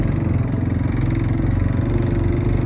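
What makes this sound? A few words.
ATV engine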